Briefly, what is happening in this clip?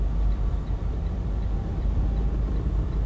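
Steady low drone of a semi-truck's engine and tyres, heard from inside the cab while cruising on the highway.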